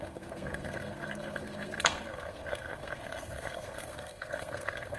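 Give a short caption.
Chicken breasts sizzling in oil and their own juices in the bottom of an open pressure cooker, a steady crackling hiss.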